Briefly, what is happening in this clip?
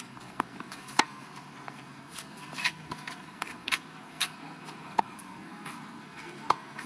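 Tennis rally on an outdoor hard court: irregular sharp pops of a tennis ball struck by rackets and bouncing, with some louder close hits from the near player, over steady traffic hum.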